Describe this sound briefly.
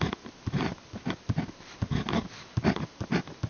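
Ballpoint pen writing on paper: a quick, close run of short scratching strokes and taps.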